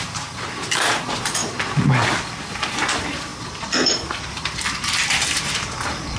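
Irregular footsteps crunching on rough ground, a few separate crisp steps over a low background hiss.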